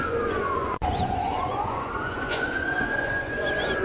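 A faint siren wailing: its pitch slides down, cuts out briefly about a second in, then climbs slowly and holds high.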